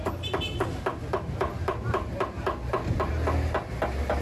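Rapid, regular hammering, about four sharp blows a second in a steady rhythm, stopping shortly before the end.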